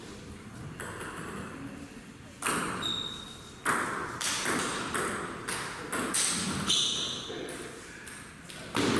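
Table tennis ball clicking sharply against the table and bat, a run of hits about two a second, with a louder crack near the end.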